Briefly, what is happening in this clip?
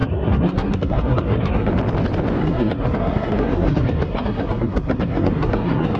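Wind noise on the microphone during descent under an open parachute canopy: a loud, continuous rush with rapid, irregular crackling buffets.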